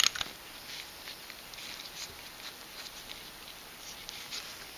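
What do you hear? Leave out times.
Antique mechanical alarm clock being wound by hand.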